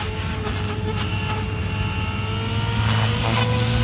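JR Forza 450 radio-controlled helicopter flying, its motor and rotor making a steady whining hum that rises slightly in pitch and grows a little louder toward the end.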